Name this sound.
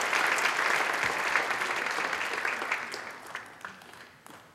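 audience applause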